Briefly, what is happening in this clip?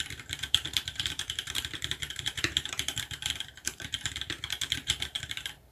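Fast, continuous typing on a Duck Orion V2 mechanical keyboard with lubed Cherry MX Vintage Black linear switches, 55 g springs and an FR-4 plate. The keys clack in a dense stream, with a few short pauses.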